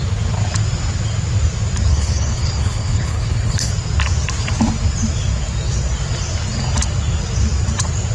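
Forest ambience: a steady high-pitched insect drone over a low rumble, with a few short, sharp clicks, the loudest about three and a half and seven seconds in.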